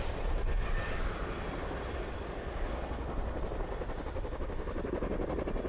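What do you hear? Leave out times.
Twin jet engines of an EF-18 Hornet roaring in two loud surges as it manoeuvres.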